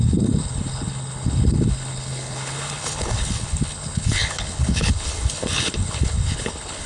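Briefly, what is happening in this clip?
Hands scraping and pulling through loose garden soil to uncover potatoes.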